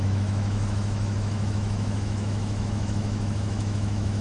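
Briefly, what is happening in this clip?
Interior of a 1970 Chevrolet 2500 pickup driving: a steady low engine hum with road and tyre noise.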